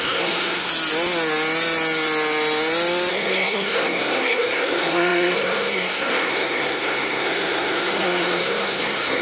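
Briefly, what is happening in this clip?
Yamaha 125Z single-cylinder two-stroke engine at full throttle through the gears. The pitch wavers during the launch.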